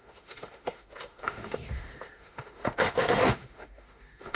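Packaging being handled: scattered small clicks and rustles, with a loud crinkle or tear of wrapping lasting about half a second around three seconds in, and a shorter one near the end.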